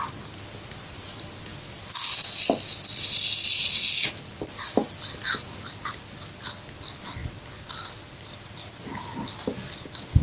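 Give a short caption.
Frozen sponge strips being crunched.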